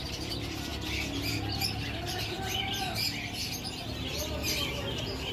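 A brood of Alexandrine parakeet chicks begging for food with many quick, high chirps packed close together throughout, as they are hand-fed from a syringe.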